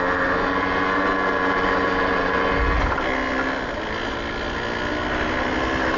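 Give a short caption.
Babetta 210 moped's small two-stroke engine running steadily under way.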